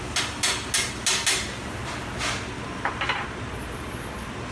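A quick run of about five sharp clinks, a spoon knocking against a small dish and the pan as pesto is spread, then a few fainter clinks about three seconds in. Under it runs a steady low rumble.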